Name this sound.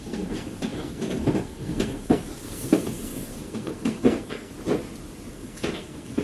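handling noise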